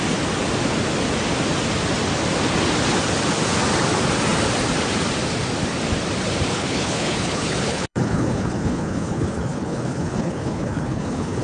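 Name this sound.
surf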